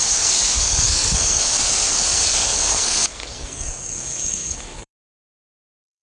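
Chapin hose-end sprayer spraying a weed-killer mix onto the lawn from a garden hose: a steady high hiss of water leaving the nozzle, which drops off sharply about two and a half seconds in, leaving a fainter hiss.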